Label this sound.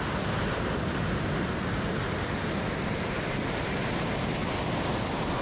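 ocean waves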